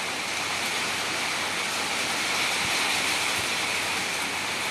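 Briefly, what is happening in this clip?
Steady rain falling on tiled paving, an even hiss of water with no single drops standing out.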